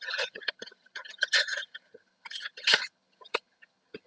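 Foil Yu-Gi-Oh! booster pack wrapper crinkling in the hands as it is opened, in irregular short rustles with a few sharp clicks.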